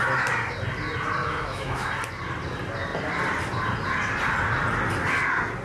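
Birds calling repeatedly, with a couple of short clicks.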